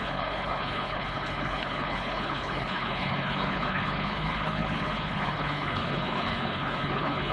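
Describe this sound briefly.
Crane truck's engine running steadily to drive the hydraulic crane lifting the tank turret.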